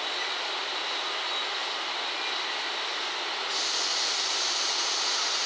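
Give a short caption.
KiHa 185 series diesel railcar standing at the platform with its engines idling, a steady mechanical hiss and rumble.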